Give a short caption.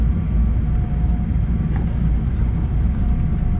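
Cabin noise of a Boeing 777-300 taxiing slowly: a steady low rumble from the jet engines at taxi power and the aircraft rolling, with a few faint clicks from the cabin.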